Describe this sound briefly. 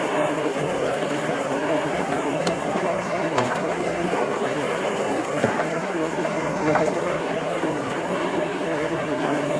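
Diesel engines of a Sonalika tractor and a JCB 3DX backhoe loader idling steadily, with a few short knocks.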